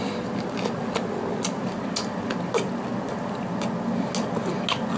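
A person chewing a bite of pizza with the mouth closed: faint wet clicks and smacks, about one every half second.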